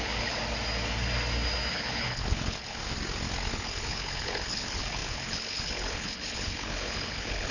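Handheld electric demolition hammer with a chisel bit chipping a concrete wall, hammering steadily with a high whine and two momentary dips.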